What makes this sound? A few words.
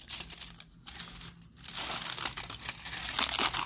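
foil wrapper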